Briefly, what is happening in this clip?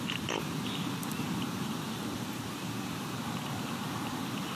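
Steady wind noise on an outdoor microphone.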